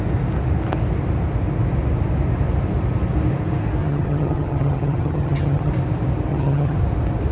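MTR M-Train electric metro train running, heard from inside the passenger car: a steady low rumble of wheels and running gear, with a couple of faint ticks.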